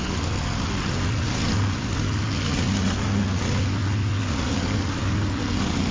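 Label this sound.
lawn mower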